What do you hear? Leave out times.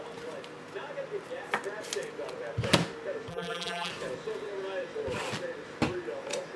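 Trading cards and plastic top-loaders handled on a table, making scattered sharp clicks and taps.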